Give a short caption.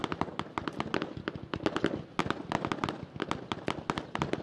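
Fireworks going off in quick succession.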